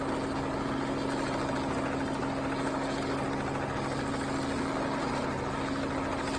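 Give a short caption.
Helicopter running with a loud, steady drone of rotor and engine, its low hum holding one pitch.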